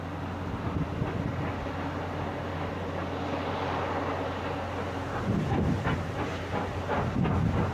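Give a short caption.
BR Britannia class 4-6-2 steam locomotive No. 70000, a two-cylinder Pacific, working hard as it pulls away with a heavy 12-coach train.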